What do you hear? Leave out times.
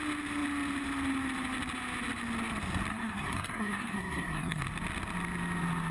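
Sport motorcycle engine and exhaust at speed, with wind rush.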